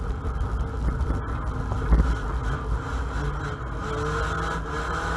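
A racing Ford Mondeo's engine running under way, heard from inside the cabin as a steady low drone with rumbling and jolts. A heavy thump comes a little over one and a half seconds in.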